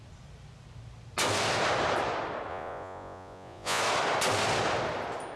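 Three gunshots at a shooting range: one, then about two and a half seconds later two more, half a second apart. Each is a sharp crack that rings out and fades over a couple of seconds.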